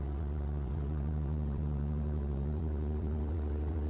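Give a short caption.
Caterpillar diesel engine of a 1984 Peterbilt 362 cabover running under load at highway speed, with wind and road noise over the cab roof.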